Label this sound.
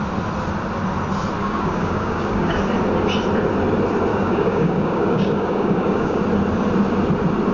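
tram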